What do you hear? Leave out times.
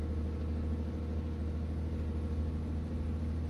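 Scania Citizen bus engine pulling under load.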